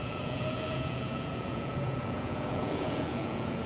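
Taiwan Railways commuter electric multiple unit pulling out of a station past the platform: steady wheel and rail rumble with a traction-motor whine that rises slightly in pitch.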